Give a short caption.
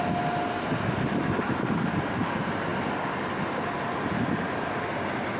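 Boat engine running steadily, heard from on board while cruising.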